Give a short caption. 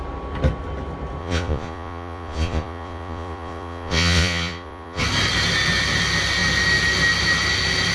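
Joyoung electric mini food chopper grinding a spice mixture in its glass bowl: a few clicks as it is set up, a short burst.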